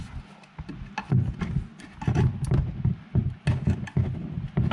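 Irregular clicks and knocks of a long flat screwdriver prying at a latched plastic wiring holder on a BMW's rear suspension, metal tapping against plastic and metal as the latch is worked loose.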